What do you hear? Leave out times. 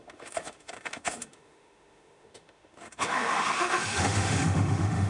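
A few light clicks.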